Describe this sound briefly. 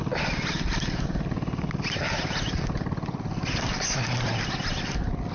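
A boat's engine running steadily, with a few sharp clicks and knocks over it.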